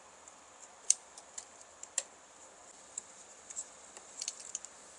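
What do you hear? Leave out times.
Scattered small plastic clicks and taps, irregular, as ink cartridges and ink-tube fittings are pressed back into the Epson L3150's print head carriage.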